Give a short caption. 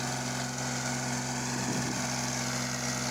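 Fiat 540 Special tractor's diesel engine pulling a mounted plough through soil.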